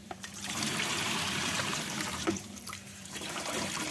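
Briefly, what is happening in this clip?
Tap water running and splashing through a plastic colander of mushrooms into a steel kitchen sink.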